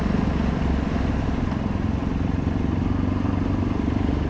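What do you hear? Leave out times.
Motorcycle engine running at low town speed, heard from the rider's own bike with low wind rumble on the microphone.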